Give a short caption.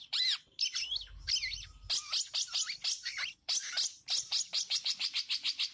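Long-tailed shrike (cendet) singing a fast, near-unbroken string of sharp, high chirps with only brief pauses, in imitation of house sparrows fighting.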